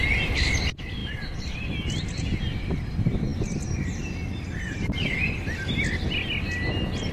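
Small birds chirping and calling over a low steady outdoor background noise, with a brief break in the sound about a second in.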